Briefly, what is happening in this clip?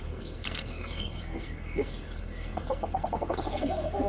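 Chickens clucking: soft scattered clucks.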